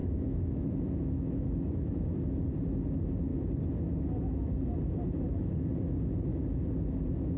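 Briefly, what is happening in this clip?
Steady low rumble of an airliner's jet engines and rushing air, heard from inside the passenger cabin on the approach to landing.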